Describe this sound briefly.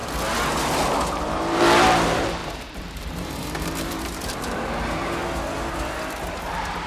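Cars racing hard: engines rev up through the gears again and again, with tyres squealing.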